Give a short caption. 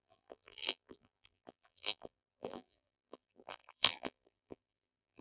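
Close-up mouth sounds of eating stir-fried vegetable chowmein: noodles slurped in and chewed, with wet smacks and clicks coming irregularly.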